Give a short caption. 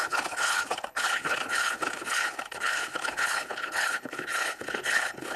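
A hook tool shaving a wooden bowl on a foot-powered pole lathe.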